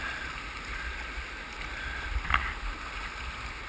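Whitewater rapids rushing around a kayak as it is paddled through them, with the paddle splashing in the water. One sharp splashing hit stands out about two and a half seconds in.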